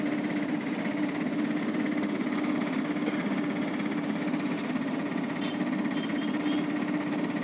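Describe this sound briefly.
Engine and road noise of a vehicle driving at a steady speed, heard from on board as a constant low drone.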